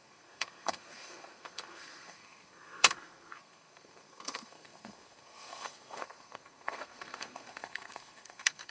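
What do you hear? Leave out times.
Scattered light clicks, taps and rustles of handling inside a car's cabin.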